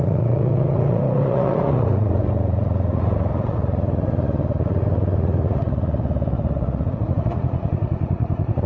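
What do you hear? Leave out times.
Motorcycle engine heard from the rider's seat, running steadily and pulling away several times, its pitch rising under throttle and falling as it eases off.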